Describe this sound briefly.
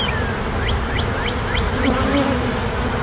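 Honeybees buzzing steadily in large numbers around an open, crowded beehive. A few light knocks from the wooden hive parts being handled.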